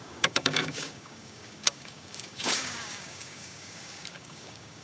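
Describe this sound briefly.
A cast with a Daiwa Zillion SV TW baitcasting reel: a few clicks as the rod is handled.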